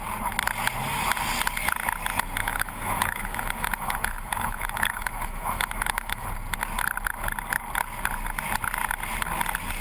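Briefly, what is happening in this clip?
Polaris RZR 800 side-by-side's twin-cylinder engine running hard at speed, its pitch rising and falling as it revs, over a steady rush of road and wind noise.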